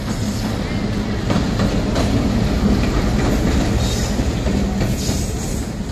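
Bangladesh Railway diesel locomotive moving alone past at close range: its engine runs with a steady low hum over wheel and rail noise, and a few wheel clicks over rail joints. It grows loudest in the middle as it draws level, then eases off.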